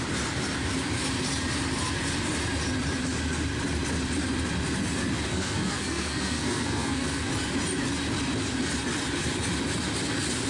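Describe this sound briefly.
Loaded open-top coal cars of a CSX freight train rolling past close by: a loud, steady, unbroken noise of steel wheels on rail.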